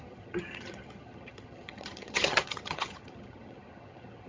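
A clear plastic bag of wax melts crinkling as it is handled and lifted, with a quick cluster of crackles a little past halfway.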